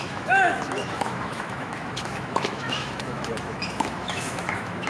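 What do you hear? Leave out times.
Tennis rally.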